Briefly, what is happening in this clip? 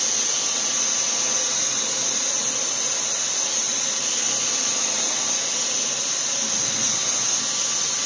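Cordless handheld vacuum cleaner running steadily with a high whine as it sucks up dust and grit.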